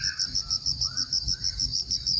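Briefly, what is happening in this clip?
Insects chirping: a high, even, rapidly pulsing trill that keeps going, with short, faint chirps scattered among it.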